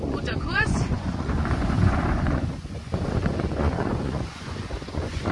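Strong wind buffeting the microphone aboard a sailing yacht under way, a loud, gusting low rumble with the rush of wind and sea behind it.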